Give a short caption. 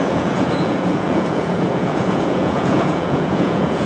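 Silver bilevel passenger railcars rolling past on the track, a steady rumble of steel wheels on rail.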